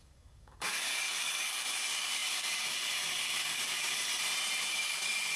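Portable band saw starting about a second in and cutting through square metal tubing, running steadily with a high whine.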